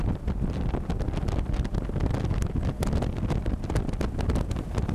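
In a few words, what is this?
race car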